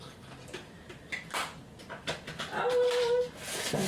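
Cosmetics packaging being handled: a sharp click about one and a half seconds in, a few lighter clicks, then rustling. Near the end there is a short, steady, high-pitched whine.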